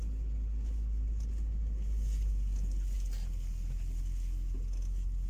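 Steady low rumble of a car heard from inside the cabin as it rolls slowly along an unpaved dirt road.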